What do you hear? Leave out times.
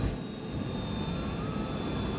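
Boeing 717's rear-mounted Rolls-Royce BR715 jet engine, heard from the cabin right beside it on landing.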